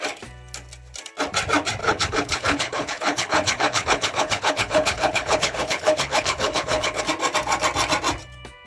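A bare hacksaw blade sawing through the wall of a red plastic electrical back box, in rapid, even strokes. The strokes start about one and a half seconds in and stop shortly before the end.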